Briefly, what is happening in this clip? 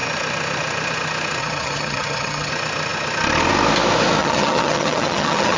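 JCB 3DX backhoe loader's diesel engine working as the machine drives up a heap of loose soil.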